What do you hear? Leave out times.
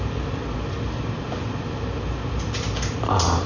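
Room tone: a steady low background hum.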